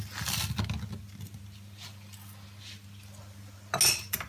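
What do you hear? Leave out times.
Knife cutting through a large cheeseburger on a cutting board: soft crunching, rustling and scraping of bun, lettuce and filling.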